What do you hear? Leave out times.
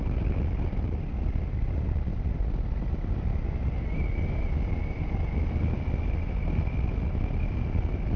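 Yamaha Tracer 9 GT's 890 cc three-cylinder engine running at steady road speed while riding, heard under heavy low wind rumble on the rider's microphone.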